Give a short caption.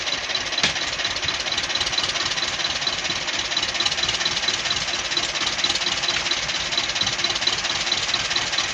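Vladimirets T-25 tractor's two-cylinder air-cooled diesel engine idling steadily, with a few brief low surges as the hydraulics swing the V-plough's wings.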